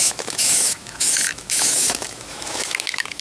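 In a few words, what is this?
spray paint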